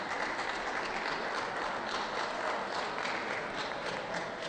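Crowd applauding steadily, a dense patter of many hands clapping.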